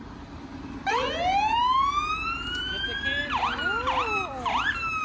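Fire engine siren winding up: a rising wail that climbs over about two seconds from a low start, then slowly eases down, with three short, quick swoops over it near the end.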